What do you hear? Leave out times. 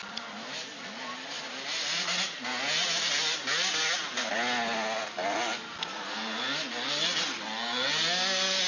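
Motocross bike engines revving hard on a muddy track, the pitch climbing and dropping again and again with throttle and gear changes.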